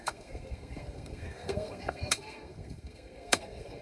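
Heavy cleaver chopping through a barracuda into a wooden log chopping block: three sharp chops spread over a few seconds, the loudest near the end.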